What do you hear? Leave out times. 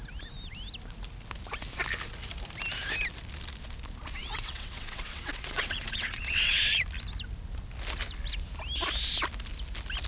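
Mallards quacking and Eurasian coots calling in scattered short calls.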